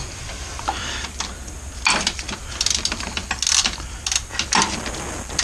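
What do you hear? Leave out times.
Click-type torque wrench ratcheting on timing cover bolts, set to 18 foot-pounds.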